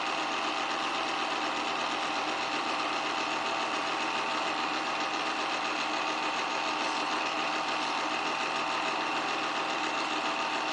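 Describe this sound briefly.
8mm film projector running with a steady mechanical whir and clatter.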